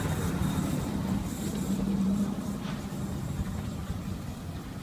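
Steady low hum of a vehicle engine running over street background noise, slowly getting quieter.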